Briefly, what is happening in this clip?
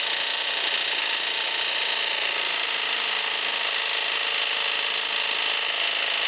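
Ingersoll Rand 118MAXK long-barrel pneumatic air hammer with a flat chisel, rattling rapidly against a strut top that has rusted solid to its mounting plate, to break it free.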